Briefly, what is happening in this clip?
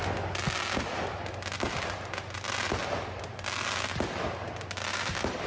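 Aerial fireworks going off in quick succession.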